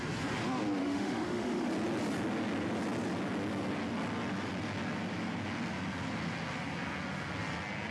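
A full field of 250cc motocross bikes accelerating hard off the start together, their engines revving at full throttle as they race into the first corner. The sound is a dense, steady mass of overlapping engine notes.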